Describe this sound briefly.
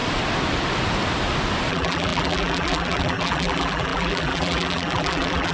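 Waterfall pouring onto boulders into a pool: a steady, even rush of falling water that doesn't change.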